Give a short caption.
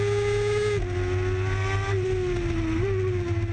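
Sport motorcycle engine at track speed, heard onboard with wind rushing over the microphone.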